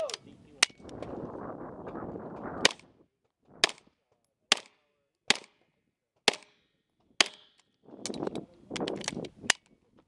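A 9mm CMMG MK9T short-barrelled carbine firing about a dozen shots, mostly about a second apart, with a quicker string of shots near the end. Between the volleys there are stretches of rushing noise.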